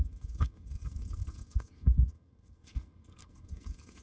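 A small screwdriver working the tiny bayonet-mount screws out of a camera lens: light scratching and scattered small clicks, with a pair of short knocks about two seconds in.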